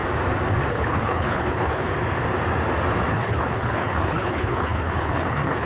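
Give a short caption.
Vehicle driving over a snow-covered dirt road: a steady, unbroken rumble of engine and tyres.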